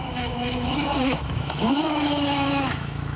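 Electric motor of a 3S battery RC boat whining at speed over the water, its pitch dipping and climbing with the throttle. It spools up sharply about one and a half seconds in, holds for about a second, then drops back to a lower steady hum.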